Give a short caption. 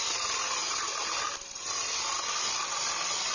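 Electric stick blender with a whisk attachment running, beating egg yolks in a stainless steel bowl: a steady motor whirr with the whisk rattling in the bowl, dipping briefly several times.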